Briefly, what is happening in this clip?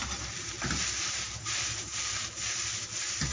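Vegetable chowmein noodles sizzling in a hot wok as they are stirred and tossed, with several scraping knocks of the stirring utensil against the wok.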